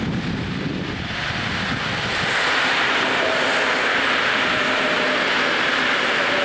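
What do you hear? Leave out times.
NS Mat '64 electric multiple unit approaching and running over a level crossing.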